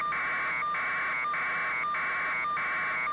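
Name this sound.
buzz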